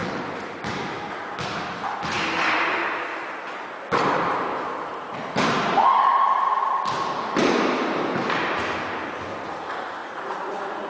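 Irregular thuds and slaps of arms and hands clashing, with steps on a wooden floor, during a fast two-person knife-defence drill, echoing in a large hall. About five and a half seconds in, a steady ringing tone sounds for about a second.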